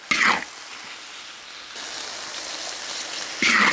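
Metal wok spatula scraping the hot wok twice, once just after the start and once near the end, as stir-fried vegetables and sauce are scooped onto grilled fish in a metal tray. A faint steady sizzle runs between the scrapes.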